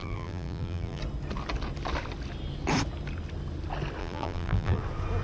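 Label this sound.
fish splash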